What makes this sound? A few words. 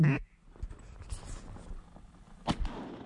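shotgun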